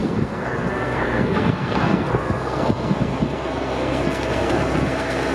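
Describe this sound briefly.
Brush fire burning in dry scrub: a continuous loud crackling and rushing noise over a steady low hum.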